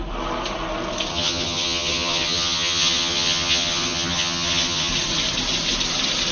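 Push-button spa shower running: a steady rush of spraying water.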